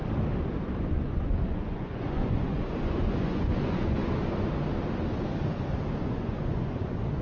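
Wind buffeting the microphone: a steady rushing noise with an irregular low rumble.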